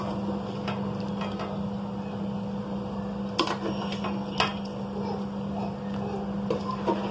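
A serving spoon clinks and taps against aluminium pots while chicken-and-potato curry is ladled onto a layer of boiled rice: a few sharp clicks near the start, two more around the middle and a faint one near the end. Under it runs a steady low electrical hum.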